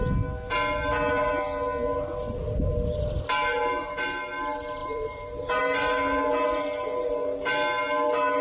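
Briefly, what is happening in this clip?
Full peal of church bells (plenum) calling to morning Mass.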